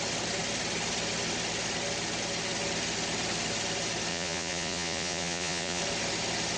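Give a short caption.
A circular sawmill's power engine running steadily at idle, with no cut being made.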